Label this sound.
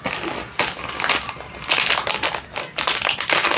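snack packet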